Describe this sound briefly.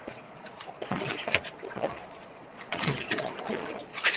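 Knocks and clattering of gear being handled aboard a small fishing boat, in clusters over a steady hiss.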